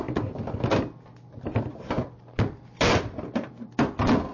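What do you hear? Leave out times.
Cardboard trading-card boxes being handled on a table: outer sleeves sliding off and boxes set down and stacked, giving a run of irregular scrapes and sharp thunks.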